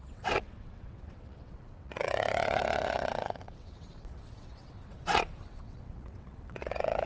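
Mute swan calling: two short, sharp calls alternating with two longer nasal calls of about a second and a half each, over a steady low background rumble.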